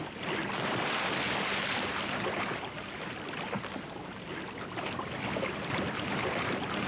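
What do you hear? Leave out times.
Sea water sloshing and splashing around a swimming dog, heard at the waterline.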